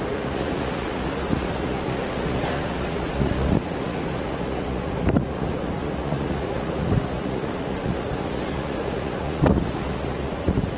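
Steady rush of the sea with wind blowing on the microphone, and several short gusts buffeting it.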